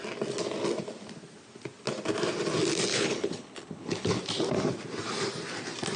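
Large cardboard shipping box being cut and pulled open by hand: irregular scraping, ripping and crinkling of cardboard and packing, loudest about halfway through, with a few sharp clicks and snaps.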